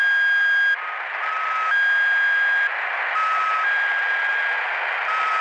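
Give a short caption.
The Squeaky Wheel (S32) shortwave channel marker received in upper sideband on a Grundig YB 500 portable radio.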